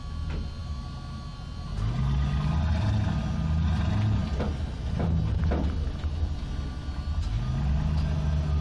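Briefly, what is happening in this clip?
Truck engine driving through a parking structure. The engine note rises and falls in several long swells.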